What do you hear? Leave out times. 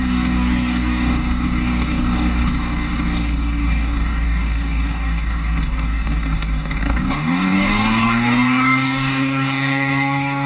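DLE 30, a 30 cc single-cylinder two-stroke petrol engine, driving an RC Beaver floatplane in flight: it runs steadily throttled back through a descent.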